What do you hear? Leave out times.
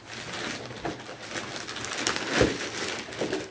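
Clear plastic packaging bag crinkling and rustling as a boxed item is handled and lifted out of a cardboard shipping box.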